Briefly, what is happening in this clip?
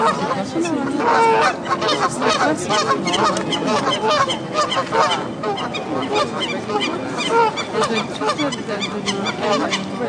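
A flock of geese honking, many short calls overlapping one another without a break.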